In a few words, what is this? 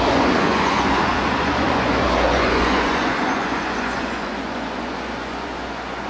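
vehicle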